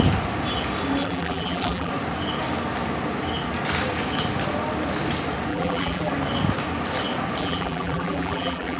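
Eating by hand: fingers mixing rice on a metal plate, chewing and scattered small mouth clicks, over a steady background hiss.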